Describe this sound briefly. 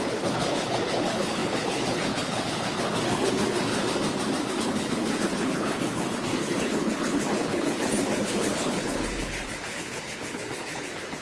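Steam-hauled passenger train running by. A steam locomotive comes on at the head of its train.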